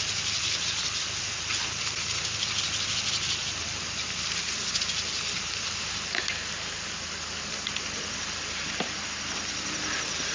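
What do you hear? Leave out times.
Eggs and sausage sizzling in a cast iron skillet over campfire coals, a steady hiss.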